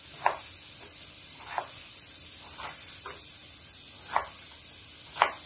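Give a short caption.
Kitchen knife striking a wooden cutting board while finely dicing a red bell pepper.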